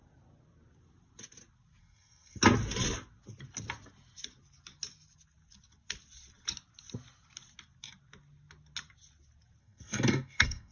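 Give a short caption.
Metal clicks, taps and knocks from a Yamaha YZ250F's cylinder and stuck piston being worked loose and pried apart by hand.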